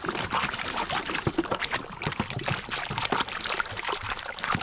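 Hands splashing and sloshing through shallow muddy water, a busy run of small irregular splashes and trickles.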